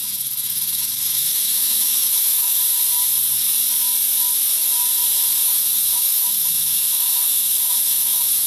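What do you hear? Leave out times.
Ducati Multistrada 1200's L-twin engine revving.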